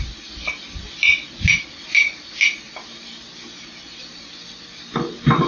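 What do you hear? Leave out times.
Wooden spatula and plate knocking and clinking against a frying pan as chopped vegetables are tipped in.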